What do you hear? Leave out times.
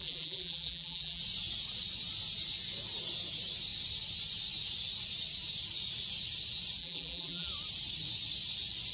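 Steady high-pitched chorus of insects in the trees.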